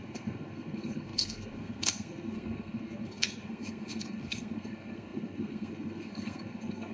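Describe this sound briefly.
Small clicks and crinkling as a coin-cell battery's paper-and-foil packet is torn open by hand, with a few sharper clicks.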